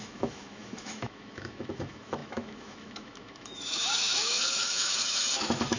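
Small clicks and taps of a metal tripod ball head being handled, then, about four seconds in, a loud grinding rasp lasting about two seconds as it is twisted by hand to screw it onto its base, followed by a few more taps.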